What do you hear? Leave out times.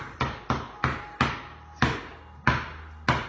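A basketball being dribbled on a concrete garage floor.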